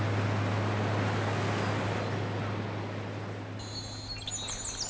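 A steady rushing outdoor noise with a low hum beneath it, fading over the first few seconds. Then from about four seconds in, small birds give a quick run of high chirps.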